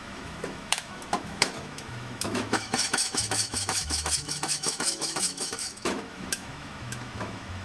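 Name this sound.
coffee beans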